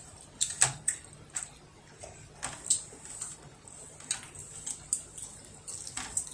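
Chopsticks clicking and tapping against each other and a plate as a child picks up food, light irregular clicks a couple of times a second.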